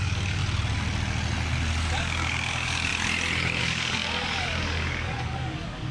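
Street traffic noise with a motor vehicle engine running close by in a steady low hum, swelling a little midway.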